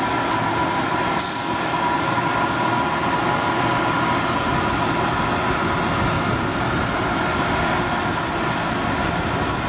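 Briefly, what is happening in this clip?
An engine running steadily at idle, with a steady high whine over it.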